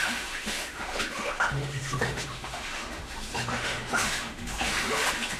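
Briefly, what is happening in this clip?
Muddy water in a flooded cave passage sloshing and splashing irregularly, stirred by a caver diving under it.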